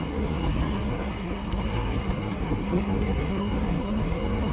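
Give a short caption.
Interior running sound of a JR Hokkaido 789 series 1000 subseries electric express train travelling at a steady speed: an even rumble of wheels and running gear, with a faint steady high tone and a few faint clicks.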